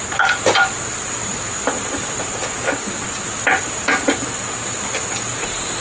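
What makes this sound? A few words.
tools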